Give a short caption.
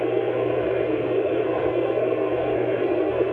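Steady hiss with a low hum underneath, unchanging throughout: the background noise of an old, narrow-band recording, with no other sound.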